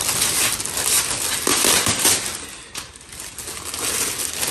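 Thin clear polyethylene window film (Frost King weatherstrip film) crinkling as a large sheet is unfurled and handled, with a quick run of four or five loud, sharp crackles about two seconds in.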